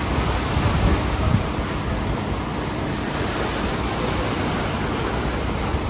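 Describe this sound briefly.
Sea water surging and washing at the foot of a harbour slipway, with wind buffeting the microphone.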